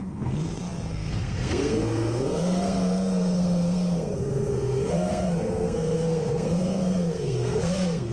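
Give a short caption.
FPV quadcopter's brushless motors and propellers whining, the pitch gliding up and down with the throttle.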